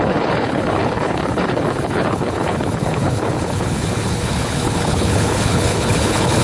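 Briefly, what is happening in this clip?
Steady vehicle engine noise with wind buffeting the microphone.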